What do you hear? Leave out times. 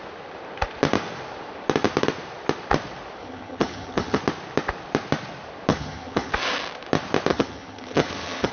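Aerial fireworks shells bursting in a dense, irregular series of sharp bangs.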